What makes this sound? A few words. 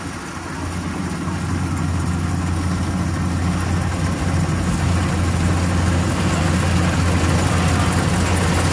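combine harvester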